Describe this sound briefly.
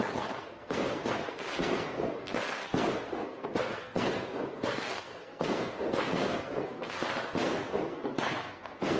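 Iskra RAUSZ 61-shot, 30 mm fireworks cake firing: a brief quieter start.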